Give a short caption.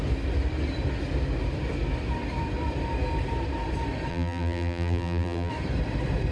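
Empty ethanol tank cars of a freight train rolling past at speed, a steady loud rumble of steel wheels clattering over the rails.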